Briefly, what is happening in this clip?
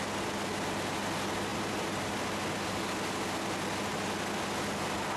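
Military mobile airfield power and starting unit (APU) running: a loud, steady engine drone with an even hum underneath.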